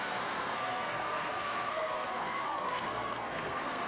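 Football stadium crowd: many voices shouting and cheering at once at a steady level.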